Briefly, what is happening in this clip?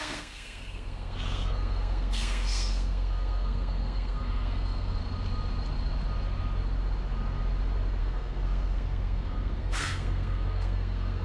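Semi tractor's diesel engine idling steadily, with several short hisses of air from its air brakes.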